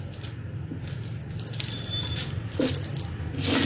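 Hand mixing coarsely ground moong dal vada batter in a bowl: soft wet squishing and clicking, with two louder squelches near the end.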